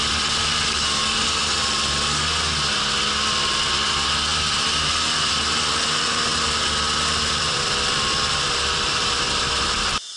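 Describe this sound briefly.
Snowmobile engine running steadily under the rider, its pitch shifting a little with the throttle, over a steady hiss.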